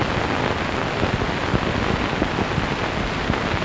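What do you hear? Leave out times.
Steady hiss and crackle with scattered clicks and pops, a few sharper ones standing out: the surface noise of an aged archival film soundtrack.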